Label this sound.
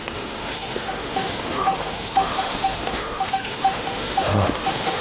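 bell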